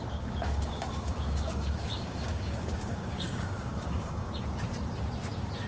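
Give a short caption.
Outdoor ambience: small birds chirping with many short high notes over a steady low rumble, and a distant siren whose pitch slowly rises and falls.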